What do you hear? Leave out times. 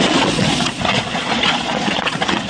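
Hands rustling through dry fallen leaves while picking small fruits off the forest floor, with a scatter of sharp clicks and taps.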